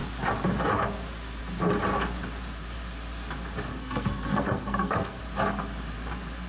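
Doosan DX140W wheeled excavator's diesel engine running steadily under load while its bucket scrapes and knocks against rock and soil in short, irregular bursts.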